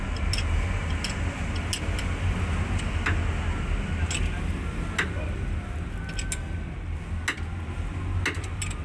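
A combination wrench turning a thread-cutting tool in a damaged cylinder-head bolt hole of an engine block, in short strokes: sharp, irregular metal clicks every second or two from the wrench and tool, over a steady low hum.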